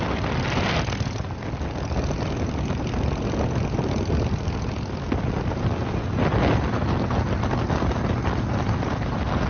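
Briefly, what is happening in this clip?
Harley-Davidson V-twin motorcycles running at highway speed in a group, their engines mixed with heavy wind buffeting on the microphone that swells louder several times.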